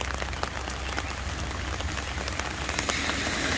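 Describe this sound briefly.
Steady rain falling, with many sharp separate drops tapping on an umbrella overhead.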